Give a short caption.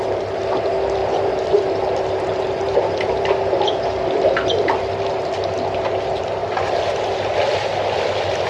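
Waterfall water pouring and splashing steadily into a pool, with a faint steady hum underneath and a few small ticks and splashes.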